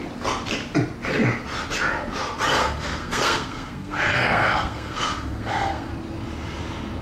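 A person huffing and panting in quick, sharp breaths, about two a second, while head-banging. The breaths die away about five and a half seconds in.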